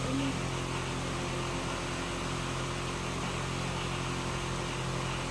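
Steady mechanical hum over an even hiss, a machine running without change.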